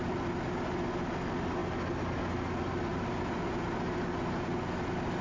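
A MARC diesel locomotive's engine running steadily close by: an even, loud drone with a constant low hum.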